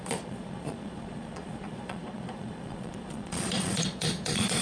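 Claw hammer tapping a nail punch to countersink finishing nails in a crown molding corner block. A couple of faint taps come in the first second, then a quick run of sharper taps, about four a second, in the last second and a half.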